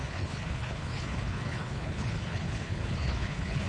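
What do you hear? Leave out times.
Motorcycles passing on a road over a steady low traffic rumble.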